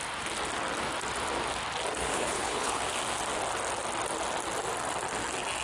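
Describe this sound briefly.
Steady outdoor background noise.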